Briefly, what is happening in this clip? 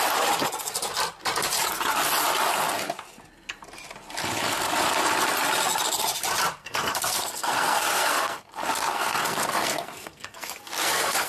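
Passap Duomatic 80 knitting machine's lock being pushed back and forth across the needle beds, a rattling slide of the needles on each pass.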